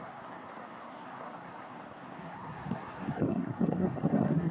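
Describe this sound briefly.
Steady mechanical hum with spells of louder, uneven low rumbling; the last spell comes as the Autochair Lite roof-box wheelchair hoist starts tilting its box open.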